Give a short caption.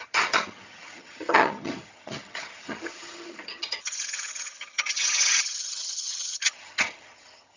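Wooden workpieces and hand tools handled on a workshop bench: scattered knocks, clatter and rubbing of wood on wood and on a metal table.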